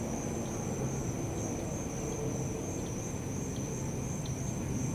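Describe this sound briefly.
Evening insect chorus of crickets or katydids, a steady high-pitched trill, over a low steady rumble.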